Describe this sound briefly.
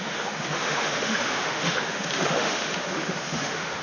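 Shallow lake water sloshing and lapping, with irregular splashes from someone wading through it.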